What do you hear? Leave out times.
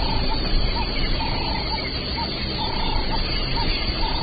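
Wildlife ambience.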